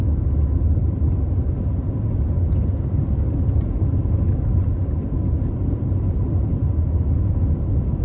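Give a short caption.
A car driving at steady speed on a country road: the even, low rumble of tyres and engine heard from inside the car.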